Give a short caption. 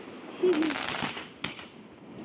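Consumer fireworks fired from the ground in rapid succession: repeated launch bangs and crackling bursts overhead, with no let-up. Several louder single reports stand out among them.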